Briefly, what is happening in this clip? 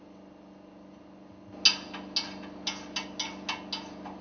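Handling of a two-piece metal work table being fitted around a piston rod.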